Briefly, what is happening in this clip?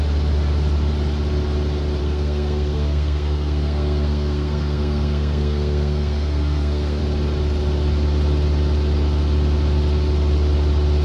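Single-engine light aircraft's engine and propeller, a steady loud drone with a deep hum, heard from inside the cabin in flight.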